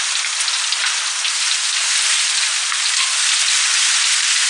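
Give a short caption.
Battered duck pieces deep-frying in hot oil: a steady sizzle full of crackling pops.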